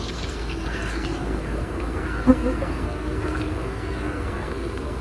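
Flying insects buzzing with a faint wavering hum, with small bird chirps in the background, and one short knock about two and a half seconds in.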